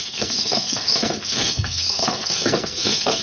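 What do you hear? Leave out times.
The three small hobby servo motors of a 3D-printed crawling finger robot running in quick, jerky bursts, with the robot's plastic parts clicking and scraping over a wooden floor as it crawls. The sound is continuous, busy and scratchy, and starts abruptly from near silence.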